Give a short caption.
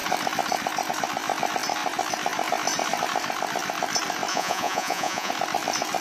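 Freshly overhauled Dongfeng R175A single-cylinder diesel engine running steadily, its firing strokes a rapid even knock, with a faint high ticking that comes and goes over the top.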